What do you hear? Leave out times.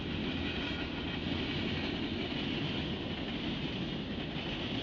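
The cars of a mixed freight train rolling past.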